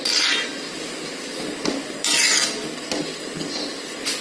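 Steel ladle stirring a watery curry in a metal kadhai, scraping and clinking against the pan. There are two louder scrapes, about half a second in and about two and a half seconds in, with a few light taps between them.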